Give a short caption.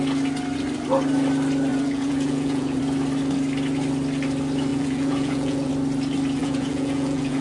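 Water pouring from a pipe into a concrete tank, with a steady low hum running under it throughout.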